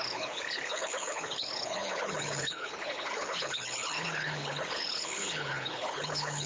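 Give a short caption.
Field recording of a rainy-season wetland chorus: many frogs and insects calling together.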